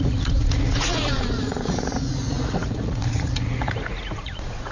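Baitcasting reel being cranked to retrieve a bladed jig, with a few sharp clicks and a brief sweep about a second in, over a steady low hum that stops about four seconds in.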